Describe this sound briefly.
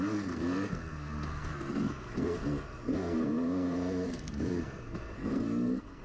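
Two-stroke Yamaha dirt bike engine revving up and down hard as it is ridden through ruts, heard close from the bike itself.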